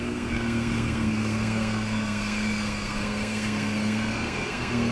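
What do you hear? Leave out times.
Jet ski engine running at speed, its tone stepping up and down in pitch several times, over the steady hiss of spray and wind.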